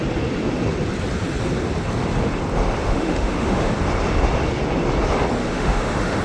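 Small waves lapping and washing against a rocky reef shelf, with wind buffeting the microphone in a steady, gusty low rumble.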